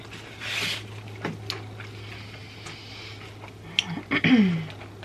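Close-miked eating sounds: sucking and chewing meat off a fried chicken wing bone, with short slurping hisses, a few wet mouth clicks and a brief falling vocal murmur near the end. A steady low hum runs underneath.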